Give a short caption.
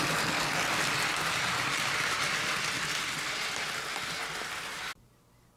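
HO-scale model train running on the layout's track: a steady whir and rattle of motor and wheels on the rails.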